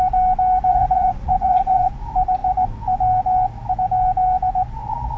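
Morse code sent on a small two-lever paddle key, heard as the radio's sidetone: a single steady beep keyed in quick dits and dahs for about five seconds. The receiver's narrow-filtered hiss comes back near the end.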